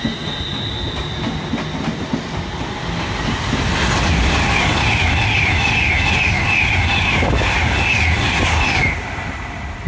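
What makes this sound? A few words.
train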